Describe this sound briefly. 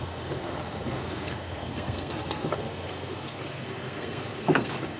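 Steady low hiss with scattered light taps and knocks as goat kids jostle and suckle at a milk bottle on a wooden floor.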